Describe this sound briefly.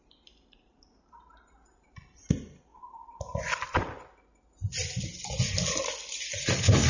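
Plastic packing wrap and a cardboard box rustling as the mixer grinder's parts are handled and unpacked, with a few sharp knocks and clinks in between.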